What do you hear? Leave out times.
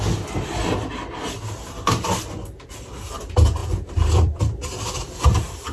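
Cardboard shipping box being opened and its packing handled: scraping and rubbing of cardboard.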